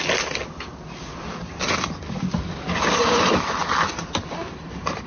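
Soft rustling and light handling clicks as newborn diapers are handled, with a brief faint pitched sound about three seconds in.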